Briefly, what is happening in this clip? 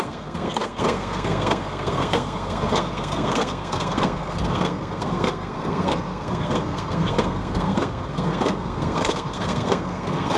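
New Idea inline square baler running under load: a steady mechanical clatter of rapid knocks and rattles from the pickup, feeder and plunger packing hay into the bale chamber.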